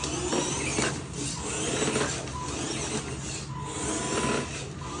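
Small electric drive motors of a 1/16-scale RC John Deere S690 combine harvester whirring as it drives, over a steady low hum. Short high-pitched tones come and go several times.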